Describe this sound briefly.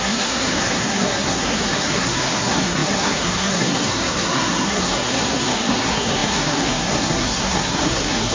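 Mercedes M119 5.0-litre V8 in a W201 running steadily on a chassis dynamometer: a loud, even drone whose pitch drifts only slightly.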